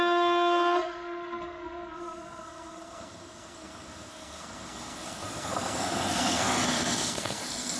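WCAM-2P electric locomotive's horn gives one blast of about a second, then trails off. The rumble of the locomotive and its passenger coaches rolling in on the rails grows louder, peaking near the end as the locomotive draws level.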